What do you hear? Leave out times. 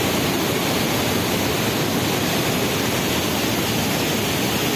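Loud, steady rush of the Vazhachal waterfall's rapids, white water pouring over a wide run of rock.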